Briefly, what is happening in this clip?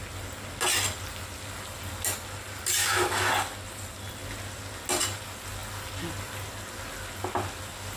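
A spatula stirring and turning chopped vegetables in a metal pot.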